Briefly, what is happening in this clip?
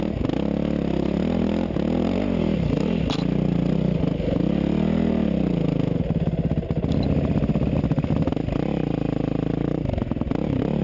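Yamaha WR450F dirt bike's single-cylinder four-stroke engine revving up and down again and again as the rider works the throttle up a rocky trail. There are a few sharp knocks from the bike over the rough ground.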